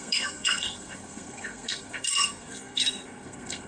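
Chopsticks clinking against a porcelain rice bowl: about six light, short taps, some with a brief ring, spread through the few seconds.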